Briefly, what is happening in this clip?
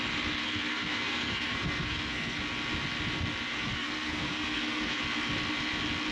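Refrigeration condensing unit running, its compressor and condenser fan giving a steady hum and fan hiss.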